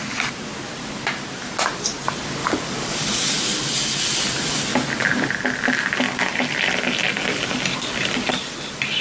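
A foil stick pack of instant drink crinkling and clicking in the hands, with a brief high hiss about two and a half seconds in. Then water is poured into a ceramic cup for several seconds, and near the end a spoon clinks lightly against the cup as it stirs.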